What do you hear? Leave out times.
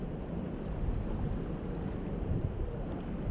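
Steady rush of a fast-flowing river, with wind buffeting the microphone.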